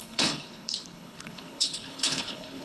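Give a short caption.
Close-up mouth sounds of chewing and crunching crisp raw young winged beans.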